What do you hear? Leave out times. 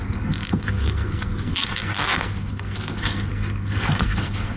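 Plastic cable tie being pulled tight around a car seat's wiring harness, its ratchet zipping in two short runs.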